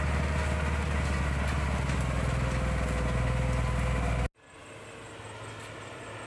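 Engine of a modified log-hauling truck running steadily with a deep, loud note. About four seconds in it cuts off suddenly, giving way to a much fainter, steady engine hum.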